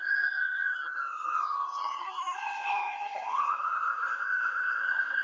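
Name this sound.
siren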